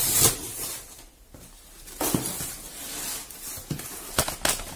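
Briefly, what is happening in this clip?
A cardboard shipping box being opened by hand: a screwdriver scrapes through packing tape and the cardboard flaps rustle, crackle and knock as they are pulled back, with several sharp knocks.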